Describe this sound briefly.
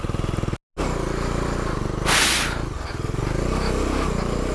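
Motorcycle engine running as the bike climbs a rough, bouldery gravel track, heard from the rider's seat.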